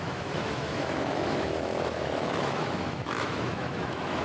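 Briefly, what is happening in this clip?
Several three-wheeler ATC engines racing together, revving up and down as the riders work the jumps.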